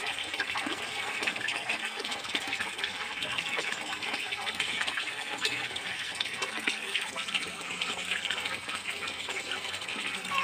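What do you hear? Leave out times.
Steady running and splashing water in a fish-rearing tank, a continuous crackly wash.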